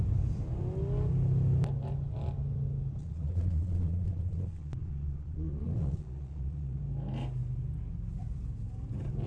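BMW E9x M3 V8 engines running hard, heard from inside one of the cars, with the engine note rising in quick revs twice past the middle.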